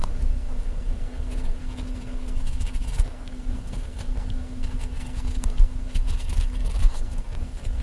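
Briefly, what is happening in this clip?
HB graphite pencil scratching on drawing paper.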